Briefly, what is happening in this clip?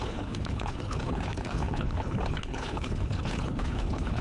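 Riding a mountain bike along a dirt trail: wind rushing over the camera microphone, with rattles and knocks from the bike on the rough ground.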